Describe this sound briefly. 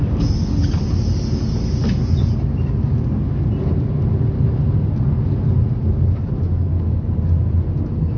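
City bus driving, heard from inside the passenger cabin: a steady low engine and road drone, with small rattles and clicks from the interior.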